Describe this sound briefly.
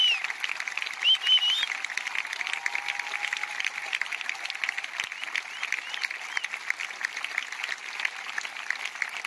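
Concert audience applauding steadily, with scattered voices calling out and a few high whistles.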